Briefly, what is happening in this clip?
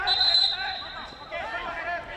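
Field hockey players shouting calls to each other across the pitch, with a few sharp clacks of sticks hitting the ball.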